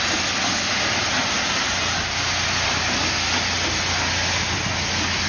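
NG4 4-6-2T two-foot gauge steam tank locomotive moving slowly with a wagon, steam hissing steadily from around its cylinders with the drain cocks open.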